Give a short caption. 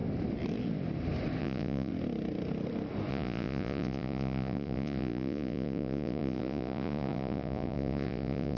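Suzuki RM-Z450 single-cylinder four-stroke motocross engine running hard under racing throttle, rising and falling as the rider accelerates and backs off for corners.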